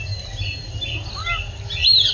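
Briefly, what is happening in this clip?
Small birds chirping and calling faintly.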